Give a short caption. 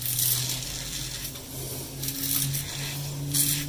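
Double-edge safety razor with a Voskhod blade scraping through lathered stubble in a few soft, faint strokes, on an against-the-grain pass. A low steady hum runs underneath.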